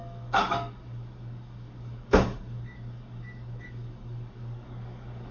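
A microwave oven being loaded and set. There is a clatter about half a second in, then the door shuts with a loud knock, followed by three short keypad beeps as it is set to run. A steady low hum runs underneath.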